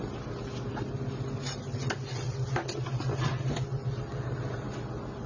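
Sumitomo SH250 hydraulic excavator's diesel engine running steadily under working load, heard from inside the cab, with scattered clicks and knocks as the machine digs.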